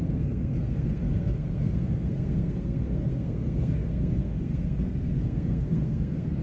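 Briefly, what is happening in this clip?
Steady low rumble of airliner cabin noise, heard from a passenger seat inside the cabin.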